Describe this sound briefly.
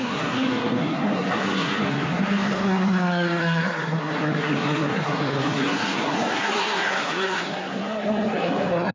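Sports-prototype and GT race cars passing at speed one after another, engines at high revs, each note dropping in pitch as the car goes by and others climbing through upshifts.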